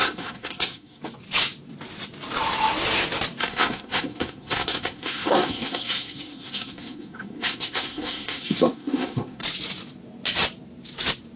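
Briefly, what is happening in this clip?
Blue painter's tape being pulled off its roll and torn in many short rips.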